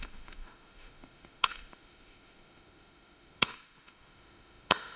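Fireworks going off: three sharp bangs one to two seconds apart, with a few fainter pops in between.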